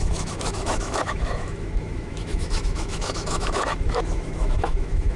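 A large knife cutting through a pineapple's tough, knobbly rind in several separate scraping strokes.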